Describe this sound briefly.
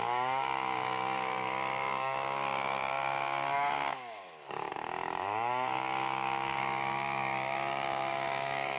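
Stihl 070 chainsaw's big two-stroke engine at full throttle, ripping lengthwise along a kenanga log on a freshly filed Oregon chain.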